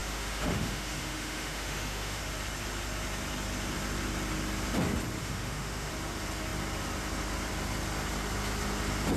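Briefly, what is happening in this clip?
Truck-mounted concrete boom pump running, its truck engine holding a steady note.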